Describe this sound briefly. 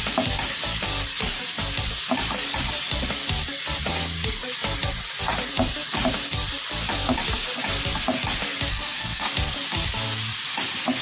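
Shredded cabbage and carrot sizzling in a frying pan while being stir-fried with a wooden spatula, with a steady hiss of frying and frequent quick scrapes and taps of the spatula against the pan.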